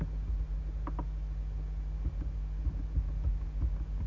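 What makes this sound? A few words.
electrical hum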